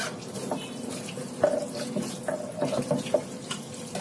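Water from a pull-down kitchen faucet sprayer running and splashing onto a wooden cutting board as it is scrubbed, with a few light knocks against the board.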